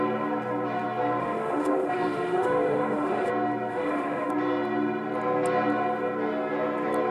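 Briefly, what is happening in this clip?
Several church bells ringing together, struck again and again, their tones overlapping in a continuous peal.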